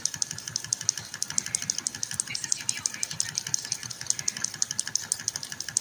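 Wilesco D2 model steam engine running, its single oscillating brass cylinder ticking rapidly and evenly with each stroke as the flywheel turns. The sound is faint.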